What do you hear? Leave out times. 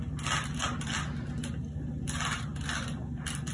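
Plastic 3x3 Rubik's cube being turned quickly by hand: rapid, irregular clicking and clacking of its layers in short clusters.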